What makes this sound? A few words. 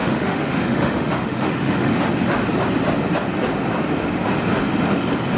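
train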